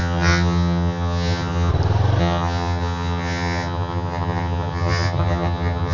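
Motorcycle engine running with an even, pulsing low beat, revved up about a second in and easing back by about two and a half seconds, as the bike works under load to get through mud.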